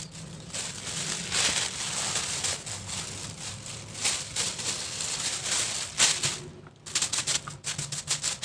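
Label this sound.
plastic sheet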